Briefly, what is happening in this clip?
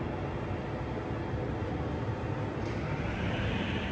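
Seydelmann K604 bowl cutter running empty with a steady mechanical whir.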